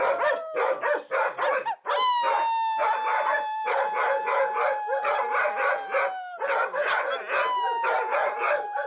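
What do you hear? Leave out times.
Dogs howling.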